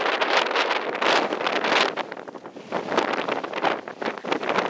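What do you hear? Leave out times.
Strong wind on the microphone during a thunderstorm.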